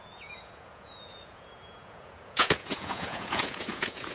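Bow shot at a wild turkey tom: two sharp cracks in quick succession about two and a half seconds in as the arrow is loosed and hits. Then a rapid run of wing flapping as the struck bird thrashes in the grass.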